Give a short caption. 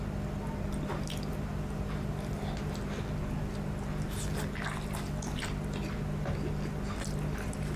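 Close-miked chewing and slurping of instant noodles and luncheon meat: scattered wet mouth clicks and smacks over a steady low hum.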